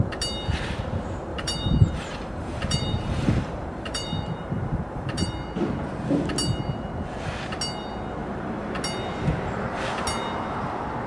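Level-crossing warning bell ringing with a single bright ding a little more than once a second, over a low rumble.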